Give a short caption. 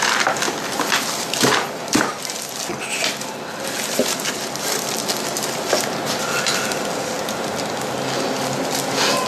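Packed, crumbly beetle rearing substrate tipped from a plastic case into a plastic tray.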